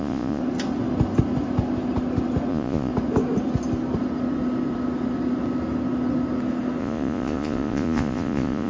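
A steady low hum of a running machine, with a few light clicks of metal tongs as potato chips are set on food, and a brief sprinkle from a shaker near the end.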